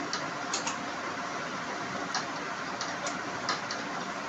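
Clothes hangers clicking against a hanging rail as garments are hung up and taken down: a few light, irregularly spaced clicks over faint room tone.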